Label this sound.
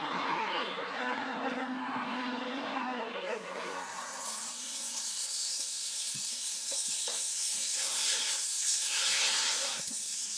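cattle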